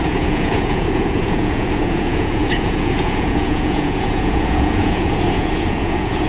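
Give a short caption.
Komatsu crawler bulldozer's diesel engine running under load as it pushes rock, with its steel tracks clanking.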